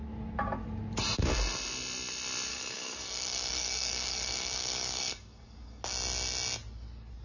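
TIG welding arc on the aluminium of a cracked alloy wheel, from a cheap single-phase TIG welder: a steady buzzing hiss. It strikes with a click a little over a second in and runs about four seconds, then breaks off and strikes again for under a second.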